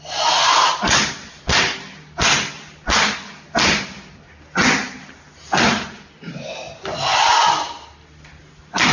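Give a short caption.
A Goju-ryu karate student's forceful breathing drill.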